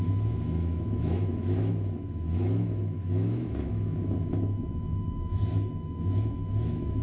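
Chevrolet 454 big-block V8 with throttle-body fuel injection idling steadily just after a restart, very smooth, with a slight waver in the rumble. It is an engine that will not stay running at idle and stalls out despite its newly replaced throttle body unit.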